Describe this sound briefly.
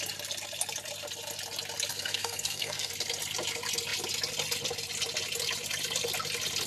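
Water steadily splashing and churning in a fish tank, stirred by a small submersible pump, with a low steady hum underneath.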